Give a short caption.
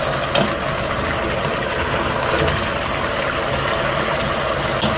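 Potatoes and carrots frying in oil in a pot: a steady sizzle with a few sharp pops now and then.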